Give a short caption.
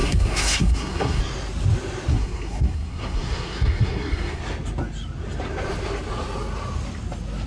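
Scattered clicks of typing on a computer keyboard.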